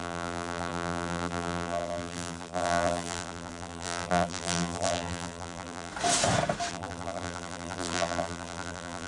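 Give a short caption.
Mitsubishi Fuso dump truck's diesel engine running as the truck creeps forward with its tipper body raised, unloading gravel. The engine note swells in several short, louder bursts.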